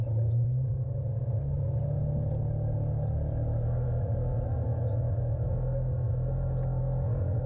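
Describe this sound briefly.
Side-by-side UTV engine running steadily under way, a constant low rumble with a droning note above it.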